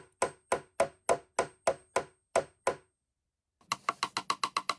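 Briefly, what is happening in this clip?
Wood being worked by hand with back-and-forth strokes.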